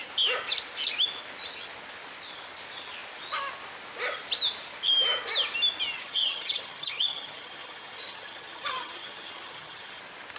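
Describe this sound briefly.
Oriental magpie-robin singing.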